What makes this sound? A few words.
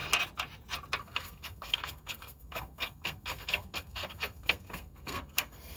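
ratchet wrench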